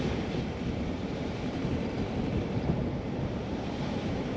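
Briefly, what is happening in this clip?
Steady road and wind noise from a car driving along a paved street, with wind on the microphone.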